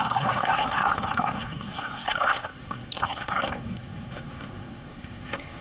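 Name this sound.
pouring water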